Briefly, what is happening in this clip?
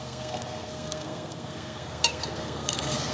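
A steady low hum under outdoor handling noise.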